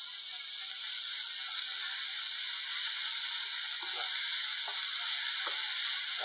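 Chopped onions and ginger-garlic paste sizzling in hot oil in a nonstick pan, a steady frying hiss. From about three and a half seconds in, a spatula stirs them with short scraping strokes.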